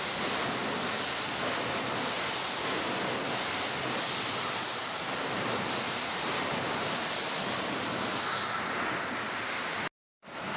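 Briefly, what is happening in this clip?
Mashtronics wire mesh welding machine running.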